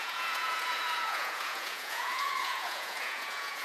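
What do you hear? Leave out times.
A crowd of school students clapping and cheering, with high-pitched shouts rising and falling over the applause.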